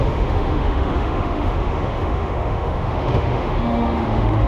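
Steady low rumble of road traffic on the highway overpass, an even wash of noise without a break.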